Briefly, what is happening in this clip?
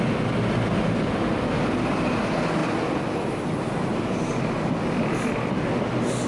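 Intercity 125 (HST) running past.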